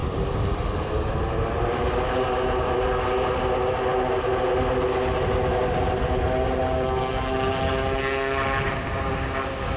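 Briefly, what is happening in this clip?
Twin Garrett TPE331 turboprops of a Fairchild Swearingen Metroliner running on the runway, steady and loud.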